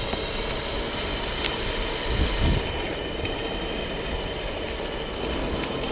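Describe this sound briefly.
Motorcycle engine running at a steady pace under road and wind noise.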